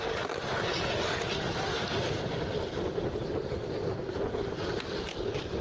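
Skateboard wheels rolling on smooth concrete, a steady rumble with a faint hum, broken by a few sharp clacks, with a louder knock near the end as the board meets a concrete ledge.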